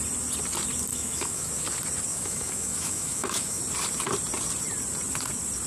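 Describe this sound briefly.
Insects chirring steadily in a high, even band, broken by a few sharp clicks or knocks.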